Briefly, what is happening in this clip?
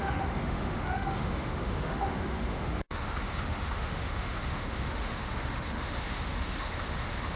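Steady trickle of water in a garden koi pond.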